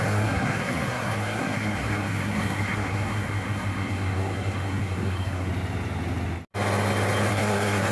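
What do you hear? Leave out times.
Heavy diesel engines running steadily: a wheeled tractor chained to a mud-stuck box truck.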